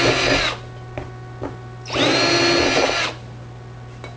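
Cordless drill with a 9/64 bit drilling into the top of a diecast box, in two short bursts of about a second each, the second about two seconds in. Each burst's motor whine rises as the drill spins up and then holds steady; this is the holes being enlarged and cleaned up. Light clicks from handling the box fall between and after the bursts.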